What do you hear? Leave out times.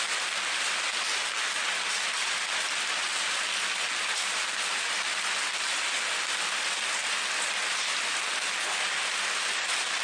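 Steady rain falling on a surface: an even hiss with many small drop ticks scattered through it, and no thunder.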